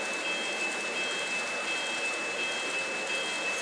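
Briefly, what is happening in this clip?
O-gauge model freight train rolling past on three-rail track: a steady rushing rumble of wheels on rail.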